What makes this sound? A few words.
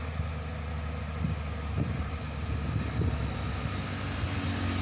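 truck engine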